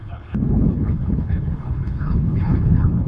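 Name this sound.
wind noise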